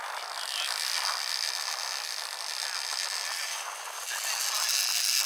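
Rushing wake water and wind noise behind a running boat, with the scraping rattle of a large trolling reel being cranked during a fish fight; it grows louder near the end.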